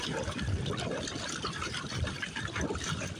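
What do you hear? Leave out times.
Water splashing and sloshing around a Pelican Argo 100XR kayak as it is paddled through light chop, with irregular surges as the paddle blades dip and pull.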